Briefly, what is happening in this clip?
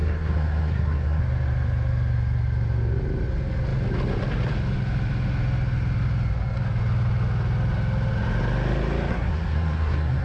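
Suzuki V-Strom 650's V-twin engine under way.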